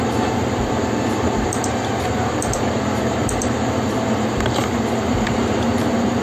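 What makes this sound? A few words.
computer keyboard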